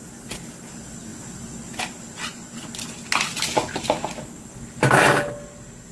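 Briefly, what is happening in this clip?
Kitchen food-prep handling: hands working raw chicken in a steel bowl and a knife trimming vegetables, giving scattered light clicks and knocks.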